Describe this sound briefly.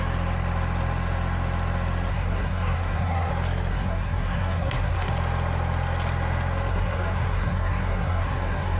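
Kubota L3901 compact tractor's diesel engine running steadily.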